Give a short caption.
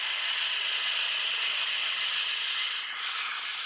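OO gauge model diesel locomotive with a DCC sound decoder running with its train, giving a steady diesel engine sound together with wheel and rail noise.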